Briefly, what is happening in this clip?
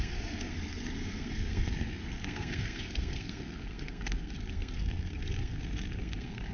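Heavy wind buffeting on the handlebar-mounted action-camera microphone over the rumble and hiss of drift trike wheels rolling and sliding on asphalt during a fast downhill run.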